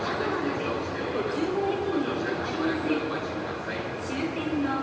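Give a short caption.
Hokuriku Shinkansen train running into the platform, a steady noise under a platform PA announcement.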